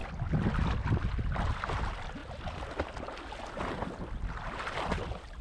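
Water splashing and sloshing close to the microphone, with wind buffeting it.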